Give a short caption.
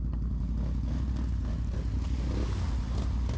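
ATV engine running steadily.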